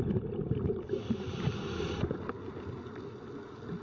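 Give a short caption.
Muffled underwater noise through a camera housing: a steady low rumble.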